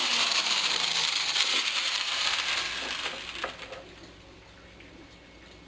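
Small lawnmower engine being spun over by an electric drill, with a loud rushing hiss and a whine that falls steadily in pitch as it coasts down over about four seconds. There are no firing pops: the engine does not catch on the HHO gas.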